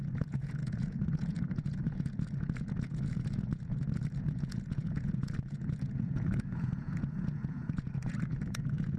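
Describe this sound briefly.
Mountain bike ridden fast over a dirt and leaf-covered singletrack, picked up by a mounted action camera: a steady, loud rumble of tyres and wind, with frequent sharp clicks and rattles as the bike jolts over bumps.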